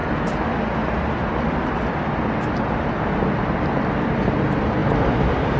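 Steady rumble of distant city road traffic: an even wash of engine and tyre noise with no single vehicle standing out.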